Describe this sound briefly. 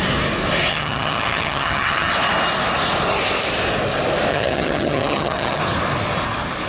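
Panavia Tornado's twin RB199 turbofan engines on a landing approach.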